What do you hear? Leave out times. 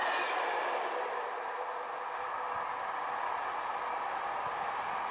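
Intercités passenger train of Corail coaches passing through the station at speed, its wheels running on the rails.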